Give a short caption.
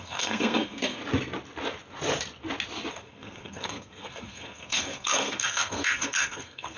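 Pani puri being eaten: crisp hollow puri shells cracked open by hand and crunched, with wet chewing and irregular clinks of steel spoons on steel bowls. Sharp cracks come at uneven intervals.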